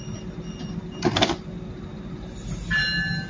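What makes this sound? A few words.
light rail train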